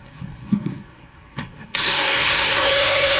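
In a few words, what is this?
angle grinder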